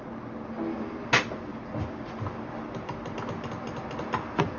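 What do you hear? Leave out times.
Scattered sharp clicks and light knocks from hands working on a desktop computer and its cables.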